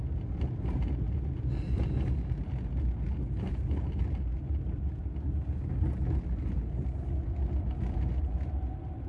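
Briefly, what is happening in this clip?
Car interior noise while driving over a rough, potholed road: a steady low rumble of tyres and engine heard inside the cabin.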